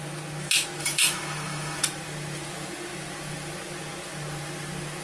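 Solder fume extractor fan running steadily at its lowest speed setting, a low hum. Two short, sharp noises come about a second in, with a fainter one shortly after.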